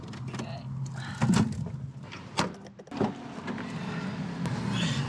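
Doors of a Citroën C1 hatchback being worked: three sharp thuds and clunks about a second and a half, two and a half and three seconds in, from the heavy tailgate being shut and the driver's door being opened. After them comes a steady low hum.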